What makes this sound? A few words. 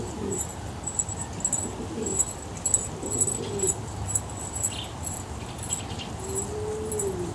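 pigeon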